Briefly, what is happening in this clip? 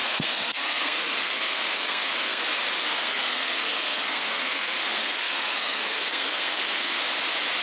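Steady rushing of a large waterfall spilling down a broad rock face.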